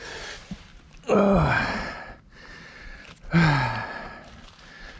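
A mountain biker breathing hard under effort: two loud, voiced exhalations that fall in pitch, one about a second in and one about three and a half seconds in, with softer breathing between.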